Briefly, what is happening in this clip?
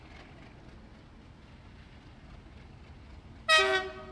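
Class 37 diesel locomotive, with its English Electric 12-cylinder engine, running slowly with a low rumble as it approaches.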